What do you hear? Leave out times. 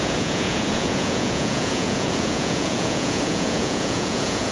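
Atlantic Ocean surf breaking and churning: a continuous loud rush of white water that swells gently in level.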